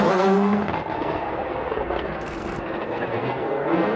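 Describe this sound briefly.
Two World Rally Cars on a tarmac stage, each running a turbocharged four-cylinder engine. First a Citroën C3 WRC accelerates away, its engine note climbing and dropping through quick gear changes before fading.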